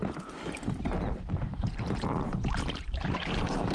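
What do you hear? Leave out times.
Scattered knocks and clatter of handling gear in a small boat, over a steady low rumble of wind on the microphone.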